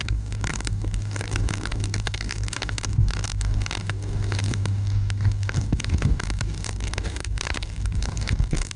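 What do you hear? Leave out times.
A small piece of cracked, broken glass being handled and flexed between the fingers, giving dense, irregular sharp crackles and clicks with short pauses.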